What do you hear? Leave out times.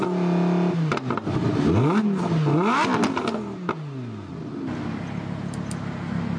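2015 Lamborghini Huracán LP610-4's 5.2-litre V10, standing still with the exhaust in Strada (street) mode, revved in a string of quick throttle blips, each rising and falling straight back.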